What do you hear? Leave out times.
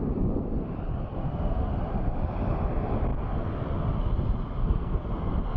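Airbus A330-200's twin Pratt & Whitney PW4170 turbofan engines running steadily at taxi power as the airliner taxis away, with wind buffeting the microphone.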